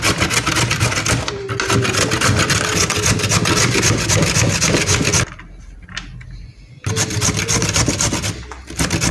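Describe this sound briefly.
Red carrots being grated on a flat stainless steel hand grater: quick, rapid rasping strokes in two spells with a short pause between. A few separate knocks come before the grating starts.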